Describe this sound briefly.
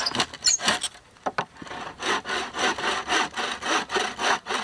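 Hand saw cutting through wood in fast, steady back-and-forth strokes.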